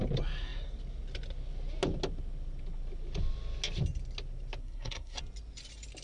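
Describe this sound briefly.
Car engine idling with a steady low rumble, heard inside the cabin of a stopped car.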